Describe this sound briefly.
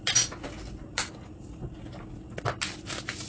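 Scattered clinks and knocks on a stainless-steel mixing bowl as marinade ingredients go in, with some liquid being poured. Later comes a continuous wet rustling of hands mixing the marinade in the bowl. A low steady hum lies underneath.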